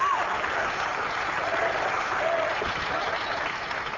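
Congregation applauding steadily, with a few faint voices calling out.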